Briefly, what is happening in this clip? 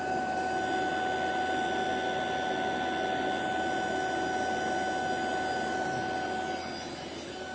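Fieldpiece VP85 8 CFM vacuum pump running steadily with a constant hum and whine, pulling a deep vacuum on an empty refrigerant recovery tank, down to under 300 microns.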